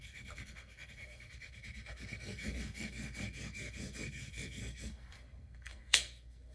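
The side of a peeled crayon rubbed quickly back and forth across paper, a soft scratchy scribbling that stops about five seconds in. A single sharp click follows near the end.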